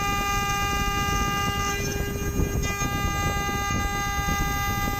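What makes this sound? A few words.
CNC router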